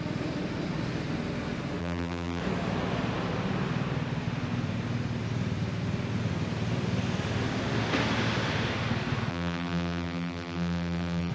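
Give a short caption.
BMW R 1150 RS flat-twin boxer engine running at low road speed, its note shifting a little with the throttle, over road noise.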